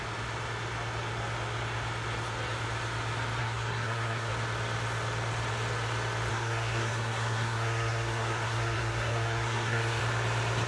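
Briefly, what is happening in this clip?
Farm tractor's diesel engine running flat out under load as it pulls a weight-transfer sled, a steady drone.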